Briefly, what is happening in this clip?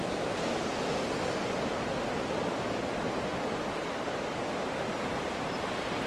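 Ocean surf breaking on a sandy beach: a steady, even rush of waves.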